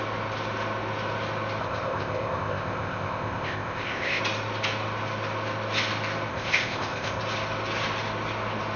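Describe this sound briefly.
Steady hum of operating-room equipment, with several steady tones held at fixed pitch.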